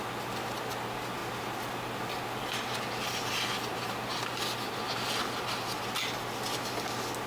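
A sheet of origami paper being folded and creased by hand against a tabletop: soft rustles and crinkles with scattered sharper taps, the loudest about six seconds in, over a steady low hum.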